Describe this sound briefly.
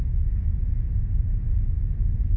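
Steady low rumble on the open deck of a cruise ferry under way.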